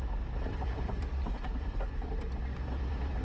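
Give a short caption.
Case IH Puma CVX tractor running steadily under heavy low rumble and noise.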